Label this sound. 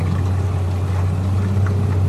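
outboard motor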